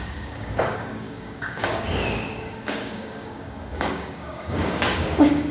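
Footsteps going down a stairwell, one step about every second.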